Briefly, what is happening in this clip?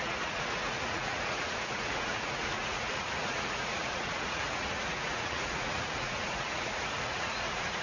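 Steady rushing of a fast, muddy flood river.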